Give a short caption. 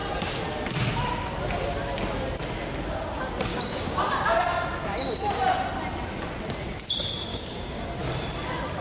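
Live basketball play on a hardwood gym floor: the ball bouncing, many short high sneaker squeaks, and indistinct player shouts in a large echoing hall.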